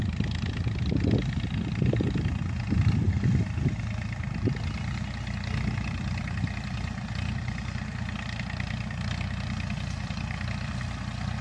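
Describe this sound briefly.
A tractor's engine running steadily as it pulls a plough across a field, heard from a distance.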